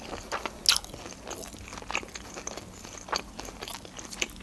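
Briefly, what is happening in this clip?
Close-miked eating.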